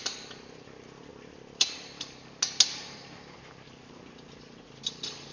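Pliers clicking and snapping on wire as it is fastened to a steel T-post, attaching welded wire fencing. A handful of sharp metallic clicks, mostly in pairs, the loudest about one and a half to two and a half seconds in.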